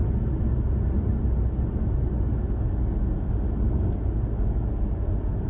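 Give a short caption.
Car cruising at highway speed, heard from inside the cabin: a steady low rumble of tyres on the road and the running engine.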